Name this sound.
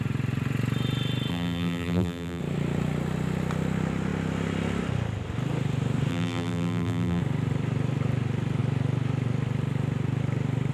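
motorcycle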